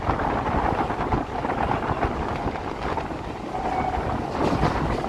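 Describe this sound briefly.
Suburban electric train running: a steady rumble with wind buffeting the microphone.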